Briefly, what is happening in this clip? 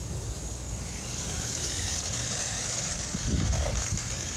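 Toy remote-control cars driving on a concrete driveway.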